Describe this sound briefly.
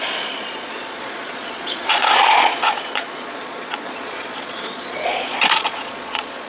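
Plastic cable tie being threaded and pulled tight.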